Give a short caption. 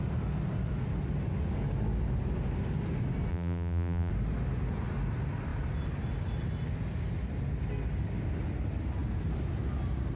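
A level-crossing warning signal sounding one steady high tone over the low rumble of a passing electric commuter train.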